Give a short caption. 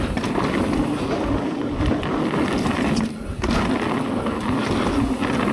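Mountain bike rolling fast along a dirt trail.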